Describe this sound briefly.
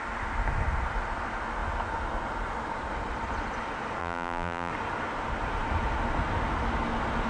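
Chevrolet 305 Tuned Port Injection V8 (LB9) with a Lunati Voodoo flat-tappet cam, heard from the roadside as the third-gen Camaro drives toward the microphone. It grows steadily louder as the car approaches.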